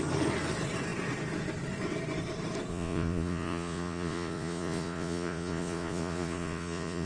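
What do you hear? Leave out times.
An old vacuum cleaner running steadily with a constant whine, very noisy, as its nozzle sucks dirt and grass off a car's floor carpet.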